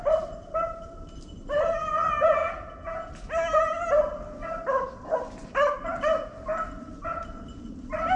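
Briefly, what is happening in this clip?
A pack of beagles baying on a rabbit's trail: many short, overlapping barks from several dogs, coming in quick runs.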